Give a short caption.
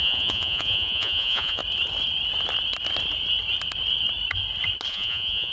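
Frogs calling in a dense, unbroken chorus from a pond, a steady high-pitched shimmer.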